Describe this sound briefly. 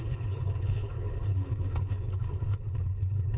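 Steady heavy wind rumble and road vibration on a handlebar-mounted GoPro while riding a bicycle through traffic.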